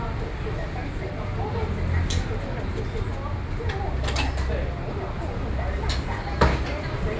Zhongzheng Rd., Ruifang Dist., New Taipei City - Small restaurant waiting for food
Ruifang District, New Taipei City, Taiwan